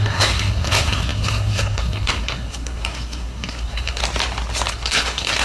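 Clear plastic bag of dried herb crinkling and crackling in irregular bursts as it is handled and opened.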